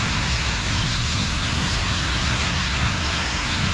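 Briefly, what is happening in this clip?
Sandblasting nozzle running continuously.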